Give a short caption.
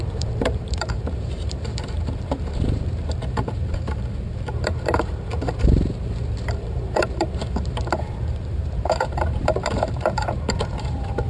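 Irregular sharp clicks and taps of American goldfinches pecking and cracking sunflower seeds on a wooden feeder tray right at the microphone, with a few dull thumps.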